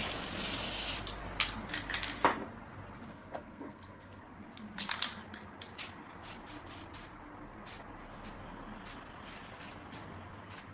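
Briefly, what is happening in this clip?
Aerosol spray paint can spraying in bursts.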